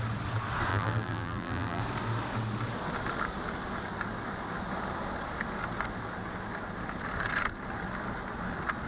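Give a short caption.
Road traffic noise and wind rushing over a bicycle-mounted camera while riding along a city road.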